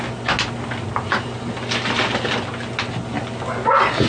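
A sheet of paper rustling and crinkling in the hands in short, irregular crackles, with a brief louder sound about four seconds in.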